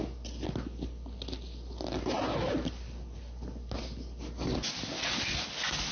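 Rustling of a puffy nylon jacket and scraping, knocking handling noise as the phone is moved about close against the clothing, with a louder scratchy stretch about two seconds in.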